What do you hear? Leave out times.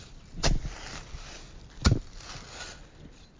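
Digging shovel blade chopping into leaf-covered ground and a tree root: several sharp strikes.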